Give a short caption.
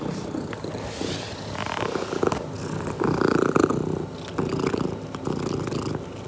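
Domestic cat purring close to the microphone as it sniffs and starts to eat pieces of smoked salmon.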